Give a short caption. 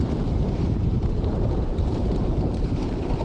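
Wind rushing over the microphone of a camera riding on a cyclocross bike, mixed with the tyres' noise on packed snow.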